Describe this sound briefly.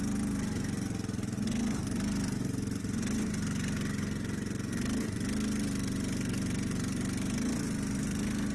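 ATV (quad bike) engine running under way, steady, with its pitch rising and falling a little now and then as the throttle changes.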